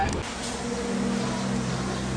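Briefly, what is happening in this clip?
Tour bus engine and road rumble heard inside the cabin while driving.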